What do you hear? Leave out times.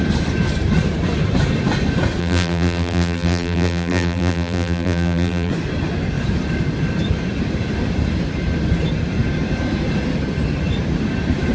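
BNSF coal train rolling past: a steady rumble of the coal cars with clicks of wheels over the rail joints.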